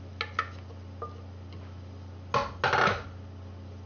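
Wooden spoon scraping and knocking in a blender jar to get the last of the green sauce out: a few light clicks, then two sharp knocks close together about two and a half seconds in, over a steady low hum.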